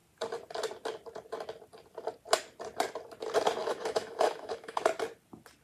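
Plastic markers clattering as a hand rummages through a plastic marker caddy: a quick run of small clacks that starts about half a second in and stops shortly before the end.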